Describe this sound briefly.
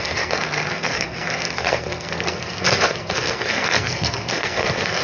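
A thin plastic mailer bag and bubble wrap crinkling and rustling as a parcel is torn open by hand, with several sharp crackles.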